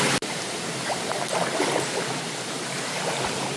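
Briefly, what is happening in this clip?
Small stream running over stones, a steady rushing babble.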